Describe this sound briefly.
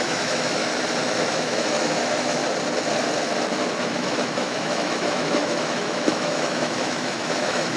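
A steady, even noise with no distinct events.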